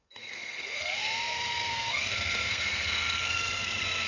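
Cordless drill driving a 5-inch hole saw into the thick plastic wall of an Infiltrator 1060 septic tank. The motor's whine starts about half a second in, rises in pitch, steps higher about two seconds in, then holds steady as the saw cuts.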